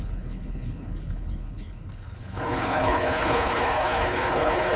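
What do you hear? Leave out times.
Model train wheels clicking rapidly over the track joints.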